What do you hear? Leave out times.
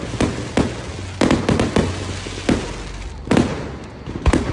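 Aerial firework shells bursting overhead.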